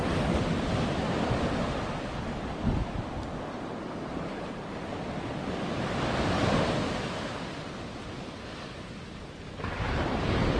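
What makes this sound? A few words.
ocean surf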